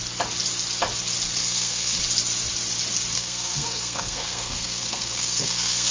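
Russula mushrooms sizzling in butter in a frying pan, with a few short scrapes and taps of a spatula against the pan as they are stirred.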